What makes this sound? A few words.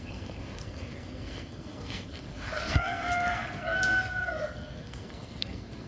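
rooster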